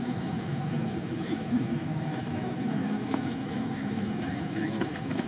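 Forest ambience: a steady high-pitched insect drone over a low murmur, with a couple of faint clicks in the second half.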